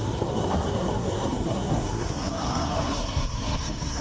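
Rushing wind buffeting an action camera's microphone during a fast zipline ride. Under it runs a steady whir of the trolley pulley on the steel cable.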